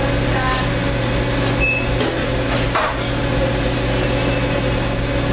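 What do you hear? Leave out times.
Steady hum of commercial kitchen equipment, with a few faint knocks and clatters now and then.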